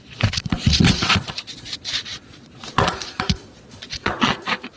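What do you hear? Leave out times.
Irregular bursts of knocking and clattering.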